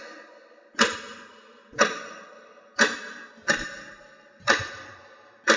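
Clock ticking about once a second, each sharp tick followed by a ringing tail that fades before the next.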